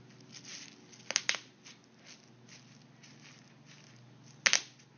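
Bubble wrap crinkling as a cat moves about on it, with a quick cluster of sharp snaps about one and a half seconds in and another pair near the end.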